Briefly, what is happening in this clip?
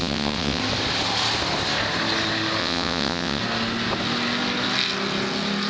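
Super banger racing cars, usually with 3-litre engines, running around an oval track; their engine notes climb in pitch again and again as they accelerate, over a steady noisy din.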